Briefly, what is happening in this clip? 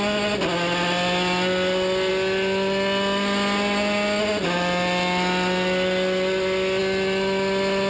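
Top Race Junior race car's engine heard from inside the cockpit under hard acceleration. The pitch climbs steadily and drops sharply at three gear upshifts in the first two thirds.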